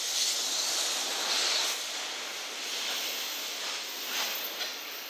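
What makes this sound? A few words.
freight train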